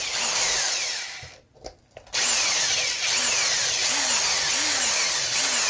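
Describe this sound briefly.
Power drill widening switch holes in a guitar's thin wooden top, run in three bursts separated by short pauses, its pitch repeatedly sagging and picking up again as the bit bites; the holes are being opened up because the switches fit too tightly.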